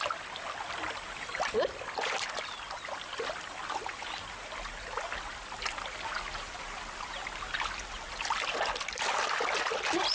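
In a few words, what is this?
water splashing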